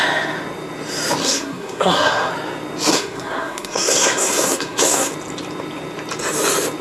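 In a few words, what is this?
sniffling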